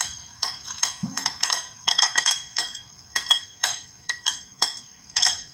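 A spoon clinking and scraping against a plate and the rim of a steel pan while grated banana is scraped off into the pan: sharp, brief ringing clinks at an uneven pace of about three a second.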